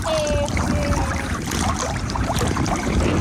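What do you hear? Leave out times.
Kayak paddles dipping and splashing in lake water, with small waves lapping around the hulls and wind buffeting the microphone in a low rumble.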